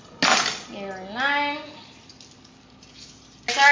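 Kitchen utensils and dishes clattering briefly about half a second in. A child's voice calls out with rising pitch a second later, and again near the end.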